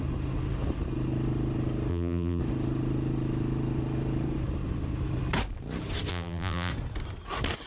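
Motorcycle engine running steadily at highway speed, then a crash about five and a half seconds in: a burst of hard impacts and scraping as the bike goes down and slides on the pavement, while the engine note drops away. It grows quieter near the end.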